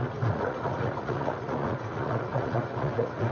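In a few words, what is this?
washing machine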